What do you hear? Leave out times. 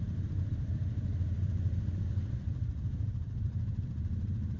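Quad (ATV) engine idling steadily close by.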